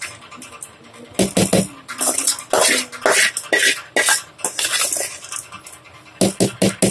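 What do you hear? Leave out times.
Steel spoon clinking and scraping against a metal bowl in irregular clusters of sharp taps and short scrapes as tempered onion seasoning is stirred into idli batter.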